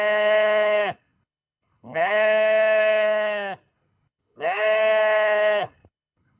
A loud sheep bah
bah, farm, goat, sheep